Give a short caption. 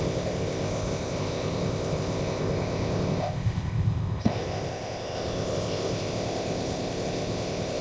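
Gas torch flame running with a steady roar as it heats a seized brake-line flare nut to free it from the hose.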